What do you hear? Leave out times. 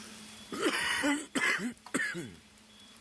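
A man coughing and clearing his throat.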